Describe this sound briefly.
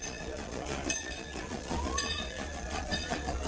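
Narrow-gauge steam locomotive No. 14 of the Frisco Silver Dollar Line rolling slowly into the station with its passenger cars.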